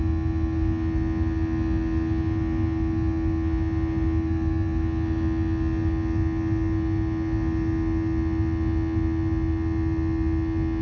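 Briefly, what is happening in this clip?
Boeing 737-700's CFM56-7B turbofan at takeoff thrust, heard from the cabin beside the engine during lift-off and climb-out. It is a loud, steady drone: a deep rumble, a strong hum and a row of steady tones above it, the fan's buzzsaw.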